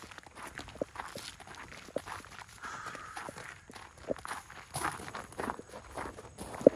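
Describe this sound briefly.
Footsteps of people hiking a rough trail: irregular crunching and scuffing steps.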